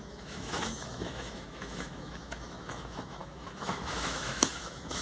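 Handling noise of a vinyl LP record: the shrink-wrapped cardboard jacket rustling and scraping as it is turned over, with a sharp click about four seconds in, then the paper inner sleeve sliding out of the jacket near the end.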